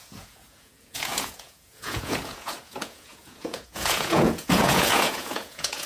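A series of knocks and scrapes of objects and debris being disturbed, with one loud, sharp crash about four and a half seconds in.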